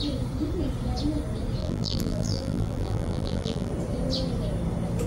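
Small birds chirping, short high calls about once or twice a second, over a steady low background rumble.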